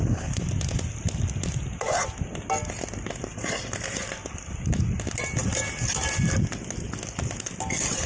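Metal ladle scraping and clinking against an iron kadai as fried egg paniyaram is stirred in its gravy, with a light crackle from the pan.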